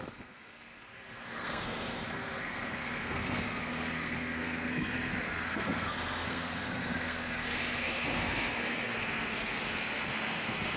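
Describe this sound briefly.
Car driving along a road, its tyre, wind and engine noise heard from inside the cabin as a steady rush with a low hum.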